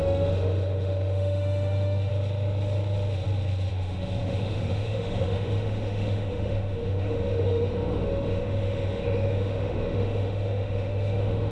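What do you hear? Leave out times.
A road vehicle's engine running steadily while driving, its pitch drifting gently up and down with speed, over a heavy low rumble of road and wind noise.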